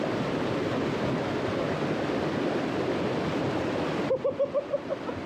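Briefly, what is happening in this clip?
Mountain stream water rushing steadily.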